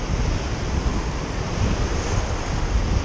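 Breaking surf washing in over a rocky shore: a steady rush of foaming water, with gusts of wind rumbling on the microphone.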